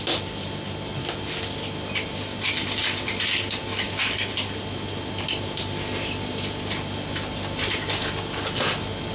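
Scattered small clicks and rustles of hands handling matchsticks at a table as lots are drawn, with a cluster of them in the middle and a single sharper one near the end, over a steady electrical hum.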